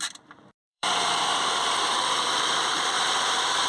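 A few ratchet clicks on the water pump tensioner bolts, then a loud, steady running noise from the BMW 1.6 petrol's engine bay, its engine running to bleed the cooling system after a water pump replacement.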